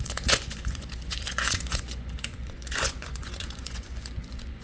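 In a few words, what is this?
booster pack wrapper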